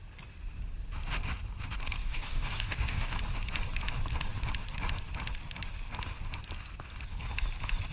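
Rapid clicking and crackling as a conventional fishing reel and rod are handled and line is worked in by hand, from about half a second in until near the end, over a steady low rumble of wind and boat.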